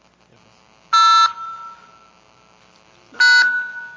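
Telephone touch-tone (DTMF) keypad tones, loud and clipped, with a ringing tail after each: two short tones about two seconds apart and a third starting at the very end. The keypresses are commands dialled over the phone line for the VoIP botnet bot to decode.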